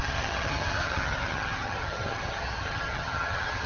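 Wind buffeting the microphone as a fluctuating low rumble, over a steady outdoor background hiss with a faint high steady tone.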